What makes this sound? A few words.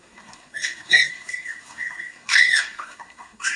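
puppy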